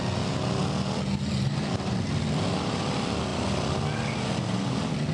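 Several demolition derby cars' engines running and revving together, loud and steady, their pitch rising and falling as the cars push around the arena.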